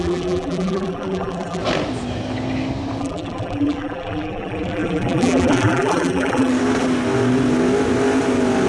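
Ford FG GS ute's V8 at full throttle on a quarter-mile drag pass, pitch climbing with a sharp drop at a gear change about one and a half seconds in, then rising and falling again through the later gears as the car pulls away.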